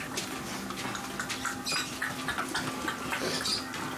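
Dalmatian dogs and puppies moving about, with scattered light clicks and scuffles.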